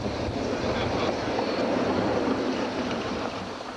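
1950s Blackpool coronation tram running along the track, a steady rushing noise of wheels and running gear that swells in the middle and eases near the end.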